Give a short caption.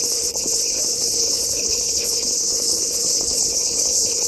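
Steady, high-pitched chorus of insects, with a faint steady hum underneath.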